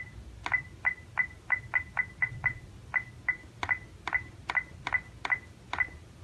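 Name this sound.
robot vacuum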